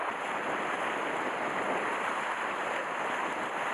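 Sea surf washing against shore rocks, a steady hiss.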